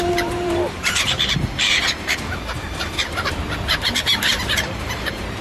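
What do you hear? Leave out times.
A flock of gulls calling in many short, irregular squawks as they swoop overhead.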